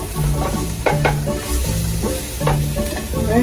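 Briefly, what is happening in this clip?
Oil sizzling and frying in a skillet while a wooden spatula stirs and scrapes sautéed onion and garlic around the pan.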